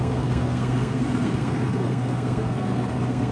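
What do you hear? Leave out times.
Tractor diesel engine fitted with a new aftermarket silencer, running steadily on the road.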